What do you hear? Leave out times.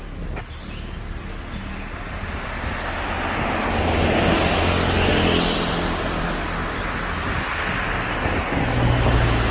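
Car driving along a road.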